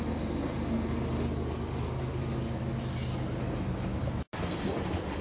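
A GE diesel locomotive passing close by, its engine running with a steady low drone. About four and a half seconds in, after a brief break, the sound changes to coal hopper cars rolling past, wheels rumbling and clicking over the rails.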